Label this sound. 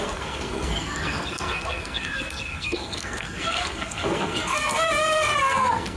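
rooster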